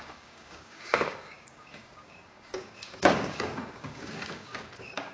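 A battery being set into a battery box: a series of knocks and bumps, with two louder thuds, one about half a second in and a heavier one about three seconds in.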